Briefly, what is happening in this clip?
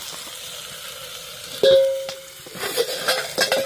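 Snails in their shells and potato pieces sizzling in masala in a steel wok, stirred with a metal spoon that scrapes and knocks against the pan.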